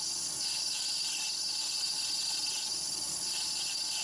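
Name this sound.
lathe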